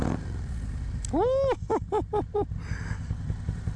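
Harley-Davidson CVO Road Glide's V-twin, fitted with an SNS 128 big-bore kit, running steadily under way. Over it, from about one and a half seconds in, a person laughs: one long note, then several short ones.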